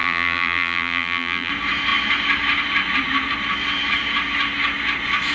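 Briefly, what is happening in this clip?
Atlas C424 model diesel locomotive's factory LokSound decoder playing the sound of a 12-cylinder Alco 251 prime mover through the model's small onboard speaker, with a fast, even chugging beat, as the model runs along the track.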